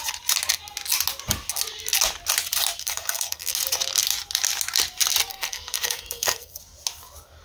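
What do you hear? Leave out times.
Foil wrapper of a Pokémon booster pack being torn open and crinkled by hand.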